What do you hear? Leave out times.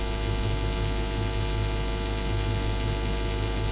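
Steady electrical mains hum with a faint buzz, an even background drone with no other sound in it.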